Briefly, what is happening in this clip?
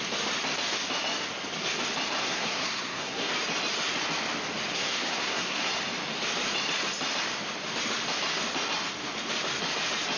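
Container freight wagons rolling past at speed, their wheels clattering over the rail joints in a steady repeating clickety-clack.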